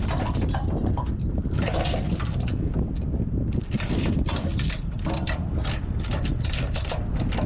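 Heavy yellow alloy recovery chain rattling and clanking link against link and against the steel deck of a heavy rotator tow truck as it is pulled out by hand, with a quick run of clanks in the second half, over a steady low rumble.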